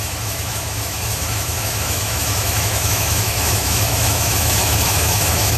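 Modified 7.3-litre Ford Godzilla V8 race engine, built with 12.0 compression and a custom cam, running on an engine dyno. It is heard through the dyno-cell window as a steady low drone that grows gradually louder.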